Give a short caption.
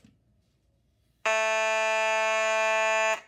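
Simplex 2903 fire alarm horn sounding a buzzy tone.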